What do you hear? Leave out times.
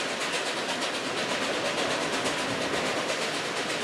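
Nickel Plate Road 765, a 2-8-4 Berkshire steam locomotive, and its passenger train heard from an open coach window: a steady rush of wheels on rail mixed with steam exhaust and hiss.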